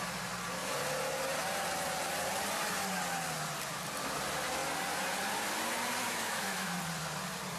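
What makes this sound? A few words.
engine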